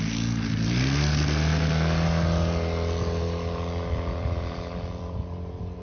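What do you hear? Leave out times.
Valach 170 petrol engine of a large-scale radio-controlled Piper J3 Clipped Wing model with its propeller: running low on the grass.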